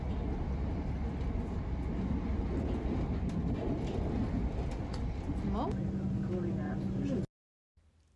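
Steady rumble of a passenger train running, heard from inside the carriage. Near the end a short rising tone levels off into a held hum for about a second and a half, then the sound cuts off suddenly.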